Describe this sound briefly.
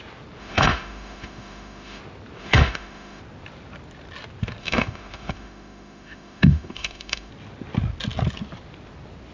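Axe splitting firewood on a chopping block.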